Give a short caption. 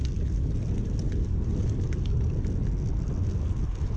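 Wind buffeting the microphone of a handlebar-mounted camera on a moving bicycle: a steady, loud low rumble, with scattered faint ticks from the bike and the gravel path.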